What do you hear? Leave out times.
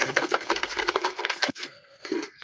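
Toothbrush bristles scrubbing the inside of a Panasonic juicer's plastic motor housing.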